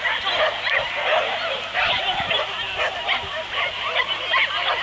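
Several dogs barking and yipping, short calls overlapping one another with no real pause.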